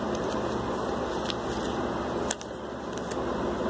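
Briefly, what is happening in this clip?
Steady fan-like background hum, with a few faint paper-handling clicks as a paper booklet's page is turned.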